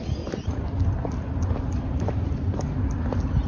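Footsteps walking briskly on a concrete footpath, a regular light tapping, over a steady low rumble of wind and handling on a hand-held phone microphone.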